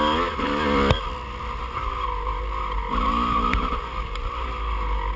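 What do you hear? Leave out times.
Dirt bike engine revving up and down over and over as it is ridden hard through rough off-road terrain.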